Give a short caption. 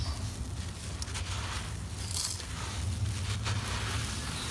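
Hands crushing dry, gritty stony lumps so that they crumble, with grit and small stones pouring through the fingers.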